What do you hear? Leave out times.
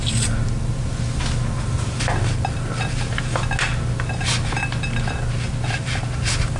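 Plating sounds: a few sharp clicks and taps of a wooden spatula and utensils against a ceramic bowl.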